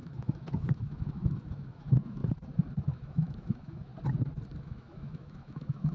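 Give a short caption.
Muffled underwater sound from a camera held below the surface while snorkeling: a continuous low rumble that swells and pulses irregularly, with scattered soft clicks and knocks.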